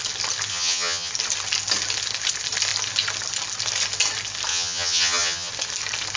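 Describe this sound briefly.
An egg frying in hot oil in a frying pan: steady sizzling and crackling.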